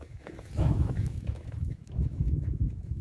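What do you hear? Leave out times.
Cattle and a working dog moving about a dirt yard: shuffling hooves and paws with low rumbling on the microphone.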